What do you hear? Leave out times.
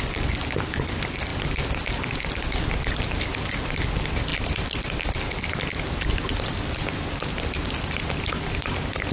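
A tabby cat licking and smacking at a lickable treat squeezed from a tube, a quick, uneven run of small clicks throughout.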